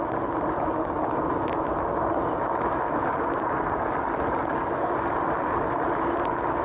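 E-bike riding along a dirt and gravel trail: steady tyre rumble over the ground with scattered small clicks of stones, over a steady hum.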